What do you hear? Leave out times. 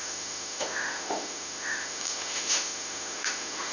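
Mustard seeds spluttering in hot oil in a wok.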